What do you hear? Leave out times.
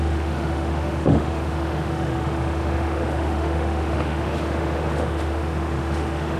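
Steady low engine drone of a large lake freighter's machinery, carrying a few steady hum tones.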